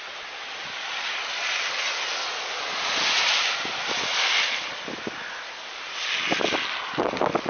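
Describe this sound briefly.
Vehicle tyres hissing through slush on a snowy road, swelling and fading as it passes.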